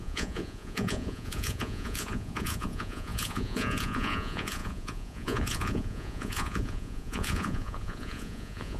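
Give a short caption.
Scattered small clicks, taps and rustles from hands handling wires and terminal connectors inside a gas furnace.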